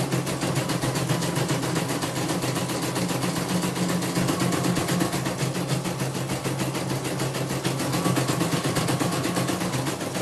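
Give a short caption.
Computerized household embroidery machine stitching: the needle bar makes a fast, even rattle of stitches over a steady motor hum while the hoop carriage moves the fabric. This is a test run after servicing.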